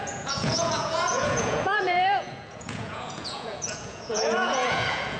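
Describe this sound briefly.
Basketball game in play: the ball bouncing on a wooden court amid people's voices calling out, in a large sports hall.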